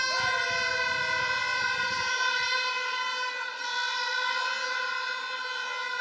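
A loud, steady horn-like tone held at one pitch without a break, over crowd noise that drops away about two seconds in.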